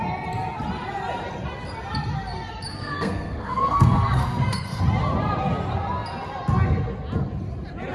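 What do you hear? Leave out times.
A basketball bouncing on a hardwood gym floor in a large, echoing gym, with players' and spectators' voices around it.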